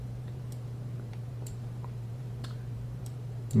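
A few faint, scattered computer mouse clicks over a low, steady electrical hum, as finger bones are selected and rotated in motion-capture software.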